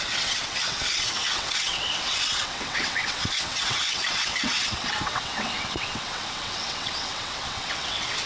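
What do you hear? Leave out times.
Hand tools scraping and scratching away soil around a buried pottery jar, in quick repeated strokes.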